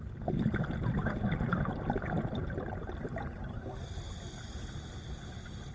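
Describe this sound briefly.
Scuba diver breathing through a regulator, heard underwater.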